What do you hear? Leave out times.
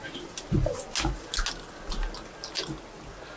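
A person eating with their hands: scattered lip smacks and mouth clicks of chewing.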